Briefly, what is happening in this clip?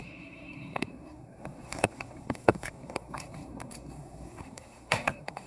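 Handling noise: irregular clicks and taps, a few sharper knocks among them, over a faint steady hum.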